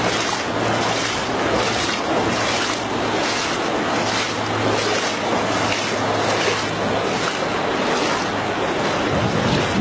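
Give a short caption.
Floodwater rushing and lapping, with wind buffeting the microphone.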